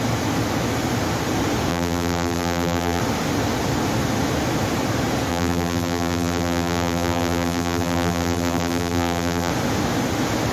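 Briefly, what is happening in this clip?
Steady, even rushing of fast-flowing water, with no change throughout.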